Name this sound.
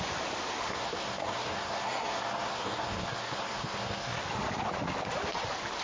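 kayak paddle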